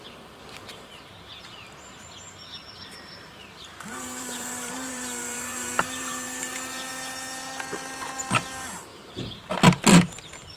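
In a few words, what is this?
electric motor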